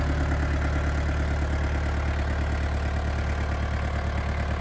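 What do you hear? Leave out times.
Yanmar FX32D compact tractor's four-cylinder diesel engine idling steadily, with an even low pulsing beat.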